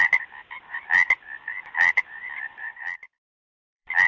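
Croaking calls: a pair of sharp clicks about once a second with a pulsing buzzy note between, cutting off abruptly about three seconds in and starting again near the end.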